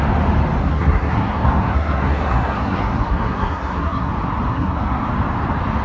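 Steady background rumble of road traffic and vehicles, a low hum with an even hiss above it and no distinct events.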